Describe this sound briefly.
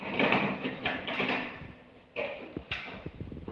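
Plastic knocks and handling noise from the casing of an LG split air conditioner's indoor unit.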